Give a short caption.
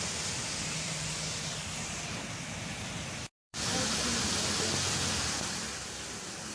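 Steady rushing of water pouring over a 25-foot waterfall into its plunge pool.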